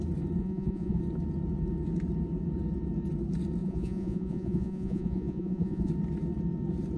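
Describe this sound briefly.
Passenger jet cabin on the ground after landing: the steady low rumble of the engines at idle, with a faint steady high tone over it.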